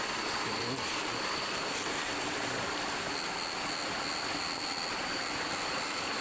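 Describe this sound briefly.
Stream water running over rocks.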